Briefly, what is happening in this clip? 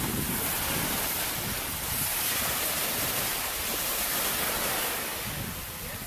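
Small sea waves breaking and washing onto a pebble beach, swelling and easing, with wind buffeting the microphone.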